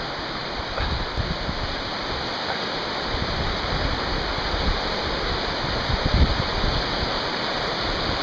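Creek water rushing steadily over rocks and a small cascade, with a few low rumbles on the microphone.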